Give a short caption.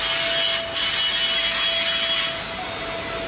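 PCB V-scoring (V-cut) machine cutting grooves into printed circuit board panels: a steady motor whine under a hissing cutting noise.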